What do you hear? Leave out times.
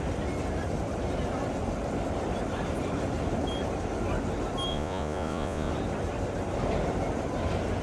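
Vintage BMT Standard subway car running at speed through a tunnel, heard from inside the car. The steady, loud rumble of its wheels and running gear on the rails does not let up.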